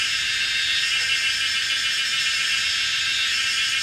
三角崙, 埔里鎮, Taiwan - In the woods
In the woods, Cicadas sound
Zoom H2n MS+XY
12 July 2016, 17:59